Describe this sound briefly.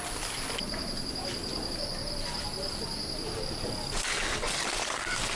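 Insects trilling steadily: one high, thin, continuous tone with a fast-pulsing trill beneath it, over the rustle of bean plants being picked by hand.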